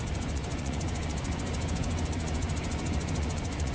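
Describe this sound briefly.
Helicopter engine and rotor running steadily in flight, heard from inside the cabin: a loud, even drone strongest in the low end.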